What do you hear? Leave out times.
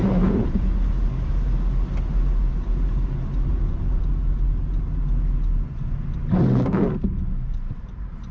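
Car driving on wet roads in the rain, heard from inside the cabin.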